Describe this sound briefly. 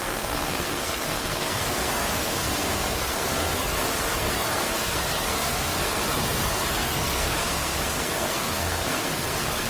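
Extremely loud, distorted static-like noise, even and unbroken across the whole range at near full volume: a deliberately overamplified 'earrape' audio edit.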